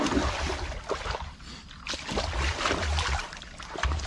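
Shallow muddy water sloshing and splashing irregularly as hands grope through the mud for catfish.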